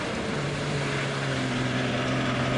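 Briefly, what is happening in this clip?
Toyota Land Cruiser engine running steadily as the vehicle drives off-road, with tyre and ground noise growing louder.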